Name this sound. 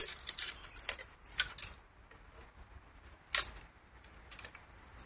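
clicks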